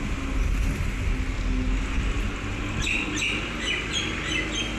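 Guineafowl giving a quick run of about seven short calls, a little past halfway, over a steady low background rumble.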